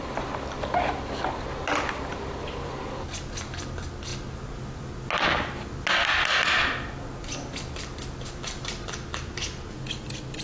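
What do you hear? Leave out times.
Close-up handling of a robot vacuum's plastic dustbin and filter.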